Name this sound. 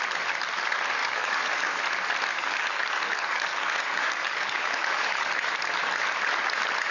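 audience applause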